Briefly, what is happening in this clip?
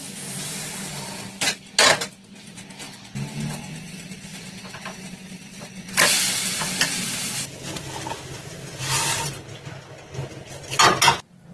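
Crêpe batter sizzling as it is poured into a hot buttered frying pan.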